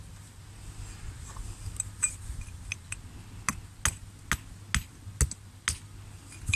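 Hammer striking the rusty steel parts of a blacksmith's leg vice to knock a piece loose: six sharp metallic blows about two a second in the second half, after a few faint clicks.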